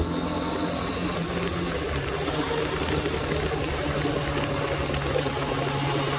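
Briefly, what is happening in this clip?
Suzuki Bandit 600 motorcycle's inline-four engine running steadily at a low, even pitch, heard from the rider's seat.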